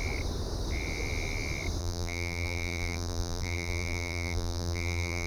台東市, Taiwan - The park at night
The park at night, The distant sound of traffic and Sound of the waves, Zoom H6 M/S
Taitung City, Taitung County, Taiwan, 17 January